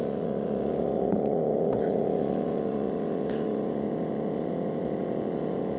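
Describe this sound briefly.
Aircrete Harry foam generator running, with the air set to 42 psi: a steady electric pump hum as foam pours from the wand into the bucket.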